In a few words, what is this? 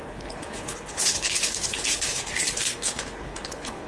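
rustling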